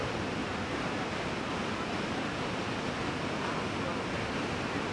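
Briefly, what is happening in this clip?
Niagara Falls' water crashing onto the rocks at its base: a loud, steady rush of falling and churning water with no let-up.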